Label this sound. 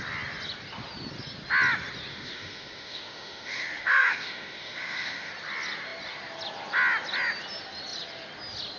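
crow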